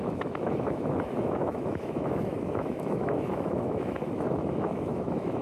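Wind rushing over the microphone of a camera on a moving bicycle, a steady dense buffeting rumble at cycling speed.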